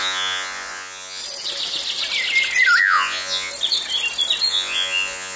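An insect stridulating in a fast, even pulse, very high-pitched, that fades in and grows louder. Over it a bird sings a string of short chirping notes, with a falling whistle about two and a half seconds in.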